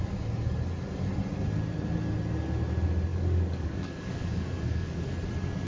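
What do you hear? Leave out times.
Steady low rumble of a car's engine and tyres on the road, heard from inside the moving car's cabin, with a faint steady high-pitched tone over it.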